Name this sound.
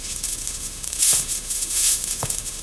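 door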